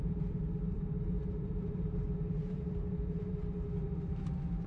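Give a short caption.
Airbus A320-214's CFM56 jet engines running at taxi power, heard from inside the cabin.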